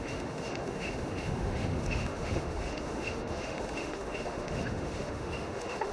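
Steady wash of choppy shallow sea water around a wading angler, with a faint, regular ticking about three times a second.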